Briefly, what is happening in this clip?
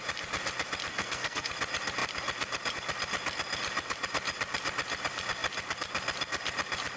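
Single-cylinder diesel engine running steadily while driving a tubewell pump, its fast even beat mixed with the rush of water gushing from the outlet pipe into a brick tank.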